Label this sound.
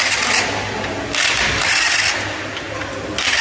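impact wrench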